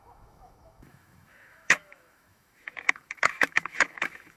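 Airsoft gunfire: one sharp crack about two seconds in, then a quick, irregular string of about ten cracks.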